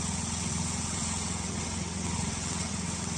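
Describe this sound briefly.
Small pull-start petrol engine of a fiber optic cable pushing machine running steadily, driving its roller tracks to feed cable forward in the slow-forward setting.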